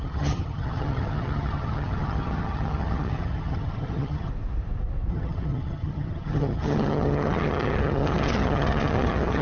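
Scania V8 truck engine running through straight open exhaust stacks as the truck pulls away, getting louder about three and a half seconds in and louder and fuller again from about six and a half seconds in.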